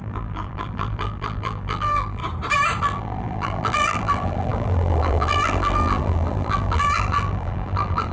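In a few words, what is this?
chicken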